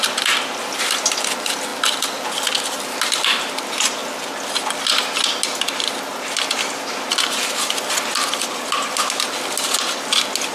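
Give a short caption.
A cloth rubbing over a small hard plastic toy as it is wiped clean.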